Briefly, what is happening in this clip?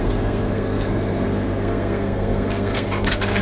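Steady hum of aquarium equipment with a faint hiss.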